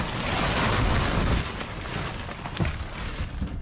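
Plastic tarp rustling and crinkling as it is pushed and pulled aside, over a low rumble of wind on the microphone; the noise is loudest about a second in and dies down near the end.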